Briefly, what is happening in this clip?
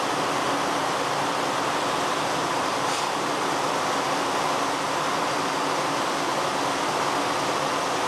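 Steady rushing of water as a canal lock chamber floods, the water churning up into the chamber.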